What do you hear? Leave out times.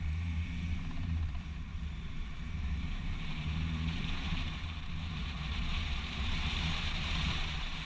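Audi A4 B6 driving on asphalt: wind buffeting the microphone of a camera mounted on the front fender, with tyre and road noise.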